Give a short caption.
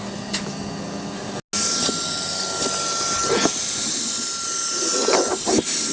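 A steady machine hiss over a low hum.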